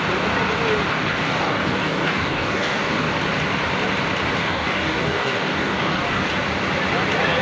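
Indistinct voices over a steady, even background noise that runs without a break.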